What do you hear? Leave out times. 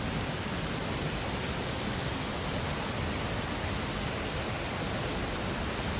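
Steady, even rushing of a river's waterfall and rapids, running high with rainy-season water.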